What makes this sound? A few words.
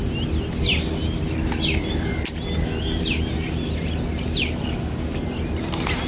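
bird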